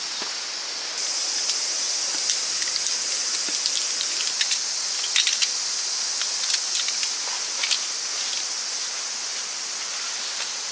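Rainy forest ambience: a steady high hiss of falling rain with many scattered drip ticks, the hiss growing louder about a second in.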